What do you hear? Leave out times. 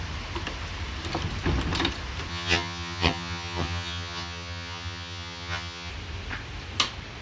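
Keys jangling and a key turning in a door's knob lock, with a run of sharp metallic clicks from the lock and latch.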